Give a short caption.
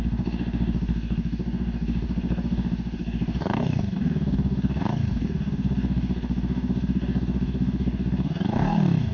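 Kawasaki Ninja 400's parallel-twin engine starting and idling steadily.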